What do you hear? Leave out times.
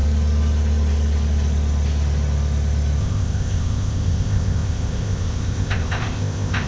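A machine running steadily with a loud, low hum.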